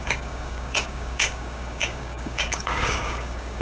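A string of about seven sharp, short clicks at irregular intervals, with a brief soft rustle about three seconds in.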